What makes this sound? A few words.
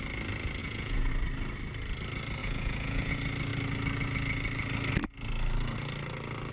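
snowmobile engine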